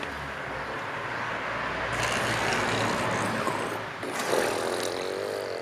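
A passing vehicle, its noise swelling for a few seconds and then fading, with a short wavering tone near the end.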